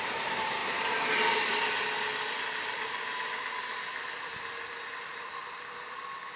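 A Stadler FLIRT electric multiple unit train runs past and pulls away along the track. The wheel and running noise is loudest about a second in, then fades steadily as the train recedes.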